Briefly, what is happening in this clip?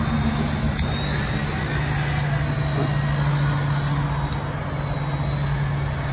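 Eachine E119 RC helicopter in flight, its rotor making a steady low buzz that swells louder and fades as it darts about.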